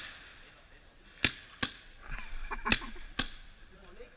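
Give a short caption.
Paintball markers firing in a large hall: seven sharp pops, singly and in quick pairs, with a short echo after each.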